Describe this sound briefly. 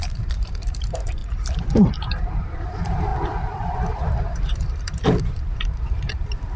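A person chewing hot buffalo cheese curds, with scattered crinkles and clicks from the plastic bag they are eaten from.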